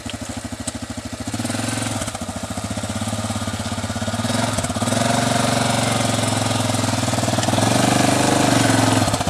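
Yamaha ATV engine idling with a rapid, even putter, then rising in revs about one and a half seconds in and running at steady throttle as the quad moves off, easing back near the end.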